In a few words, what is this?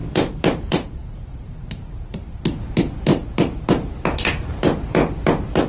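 hammer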